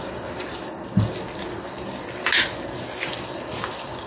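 Soft dough being kneaded by a greased hand in a glass bowl: faint squishing, with a soft thump about a second in and a short sharp slap about halfway through.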